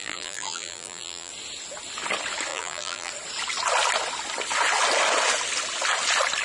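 Water splashing and sloshing as a person wades through a shallow muddy stream, quiet at first, then louder splashes from about three and a half seconds in for two to three seconds as he moves through the water and steps up out of it.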